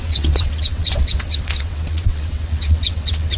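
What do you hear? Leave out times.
Small birds chirping in short repeated calls, over a steady low rumble.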